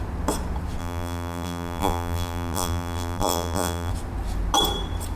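Metal fork clinking against a ceramic bowl while tossing shredded potato with flour: about six light, uneven clinks, the loudest about four and a half seconds in with a short ring.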